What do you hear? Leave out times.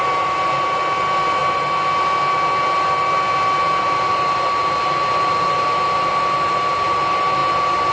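Classic Kirby upright vacuum cleaner's motor and fan running at full speed with a steady high-pitched whine. The nozzle is sealed onto an airflow test box, and the machine is drawing air through a HEPA bag conversion.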